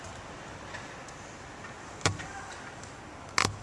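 Ice hockey play in an arena: two sharp cracks of stick and puck against the ice and boards, one about two seconds in and a louder one near the end, over steady rink noise.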